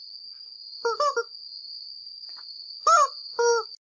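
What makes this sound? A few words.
insect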